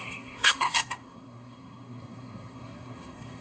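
A squeaky dog toy squeaked about three times in quick succession about half a second in.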